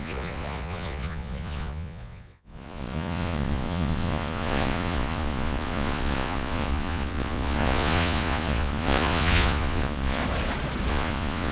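Wind buffeting the microphone over the rush of water and waves around a sailboat under way. There is a brief break in the sound about two seconds in.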